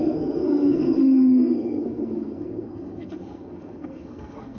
Soundscapes > Urban
final tram 11
finland, tram